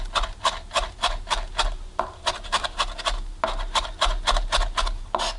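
A sharp knife mincing lemongrass stalks on a cutting board, going back over the mince to make it finer: quick, irregular chopping taps, several a second.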